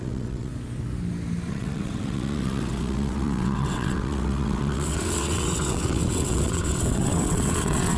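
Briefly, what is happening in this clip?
Motorcycle engines running on the move, with steady wind rush.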